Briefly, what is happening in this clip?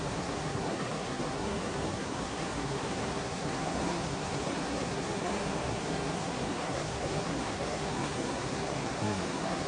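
Rushing water of a creek waterfall: a steady, even hiss of falling water.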